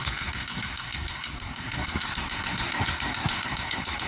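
2008 Range Rover Sport 4.4-litre V8 idling with a new water pump fitted, under a rapid, even ticking of about eight ticks a second.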